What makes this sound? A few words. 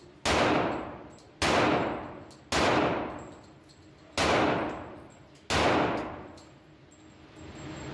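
pistol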